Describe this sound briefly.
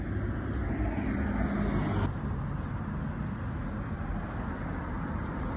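Street traffic noise: cars running past on a nearby road.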